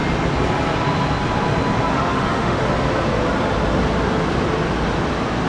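Steady low rumbling din of a large indoor amusement park hall, with no single sound standing out.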